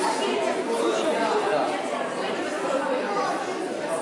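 Background chatter of many people talking at once in a large hall, steady throughout, with no single voice standing out.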